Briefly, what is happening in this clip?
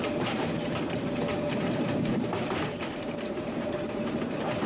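Train running steadily along the track, heard from the front of the train: a continuous rumble with a constant steady tone and occasional clicks of wheels over rail joints.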